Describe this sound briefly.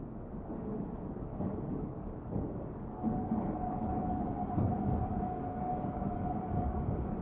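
Nishitetsu 6050 series electric train pulling into the platform, its rolling noise and wheel clacks over the rail joints growing louder as it draws near and passes.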